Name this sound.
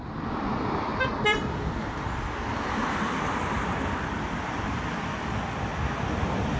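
miniature locomotive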